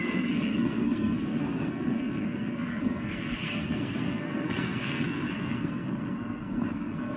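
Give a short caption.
A steady low rumble.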